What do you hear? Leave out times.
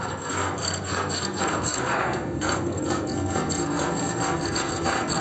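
Stick (shielded metal arc) welding along the seam of steel tank plates.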